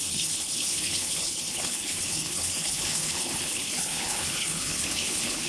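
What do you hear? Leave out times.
Chicken wings and potato chunks sizzling in oil in a wok.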